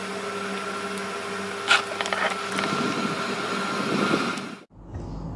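Small handheld electric fan running steadily, a motor hum under the rush of air, with one click about two seconds in. It stops abruptly about four and a half seconds in, leaving quiet room tone.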